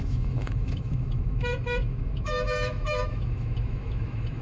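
Car horn honking in traffic, heard from inside a moving car: two short toots about one and a half seconds in, then a longer honk and one more short toot. A steady low rumble of engine and road noise in the cabin runs underneath.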